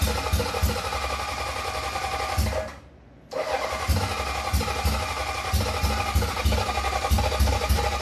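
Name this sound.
motorcycle engine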